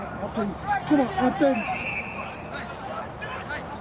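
Men's voices shouting and calling out during a rugby match, loudest in the first two seconds, with a short, steady high tone about two seconds in.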